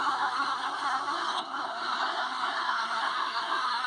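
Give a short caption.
Steady engine and rushing noise of a parasail tow boat under way, played back through a screen's speaker and re-recorded.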